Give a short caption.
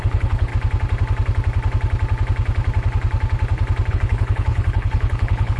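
Arctic Cat ATV engine running steadily with a deep rumble, heard from a camera on its front rack.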